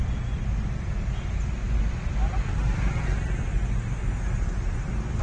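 Steady low rumble of a car driving, heard from inside the cabin, with faint voices about halfway through.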